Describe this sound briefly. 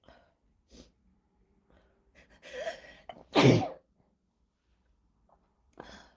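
A woman's induced sneeze: a few short, sharp breaths.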